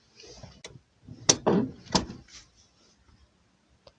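Toyota Yaris hatchback's handbrake lever being worked by hand: a few sharp plastic-and-metal clicks and clunks, the loudest two about a second and a half and two seconds in, with a short rattle between them.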